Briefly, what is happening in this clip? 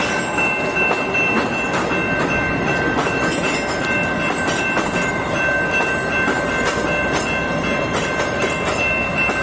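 VIA Rail passenger cars rolling past close by as the train pulls into a station. Their wheels clatter over the rail joints in many quick clicks. A steady high-pitched ringing tone runs throughout.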